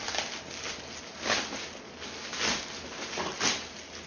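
Clear plastic wrapping crinkling and rustling as it is handled and pulled over a leather tote bag, in four or five short rustles roughly a second apart.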